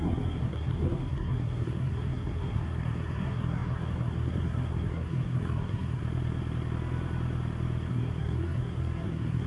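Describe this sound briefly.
Inline-four sport motorcycle running steadily on the move with a rush of wind.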